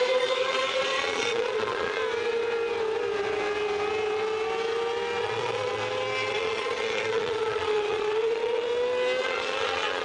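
Several mini sprint race cars running at speed around a dirt oval, their engines blending into one steady, high-pitched whine that wavers in pitch and dips briefly a couple of times.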